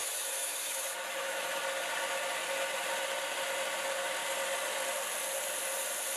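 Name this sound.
belt grinder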